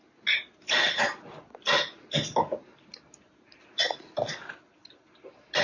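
Fork and spoon stirring raw chicken pieces through a thick marinade in a glass bowl: irregular wet squelches and scrapes in about six short bursts.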